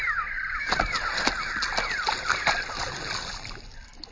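Birds calling in a run of repeated falling notes, with a few sharp knocks cutting through, the loudest about a second in.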